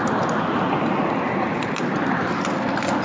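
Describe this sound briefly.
Steady outdoor background noise with a few short, sharp clicks scattered through it.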